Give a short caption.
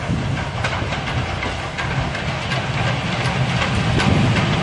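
SR Maunsell S15-class 4-6-0 steam locomotive No 847 and its coaches running in past the listener.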